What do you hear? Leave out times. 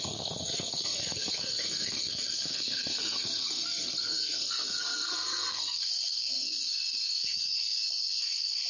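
Band saw ripping a mahogany plank, a dense cutting noise over a steady high whine.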